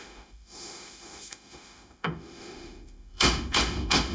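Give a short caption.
Ball-pein hammer tapping on steel locking pliers clamped onto a seized brake caliper bleed nipple, to shock the stuck thread loose.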